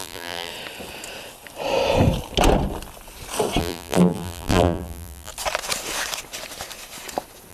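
Car door of an 1985 Oldsmobile Cutlass being handled and shut: several thunks, the two loudest about half a second apart near the middle, followed by scuffing footsteps.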